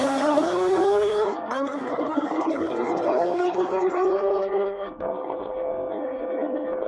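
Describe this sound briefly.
Lamborghini Huracán's V10 at full throttle accelerating away.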